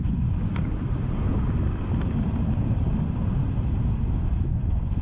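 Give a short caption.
Wind buffeting an action camera's microphone during a tandem paraglider flight: a loud, steady low rumble.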